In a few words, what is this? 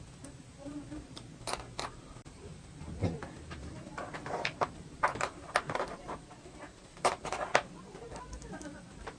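test leads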